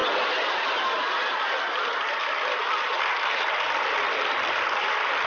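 Studio audience laughing and applauding, a long steady wash of clapping and laughter.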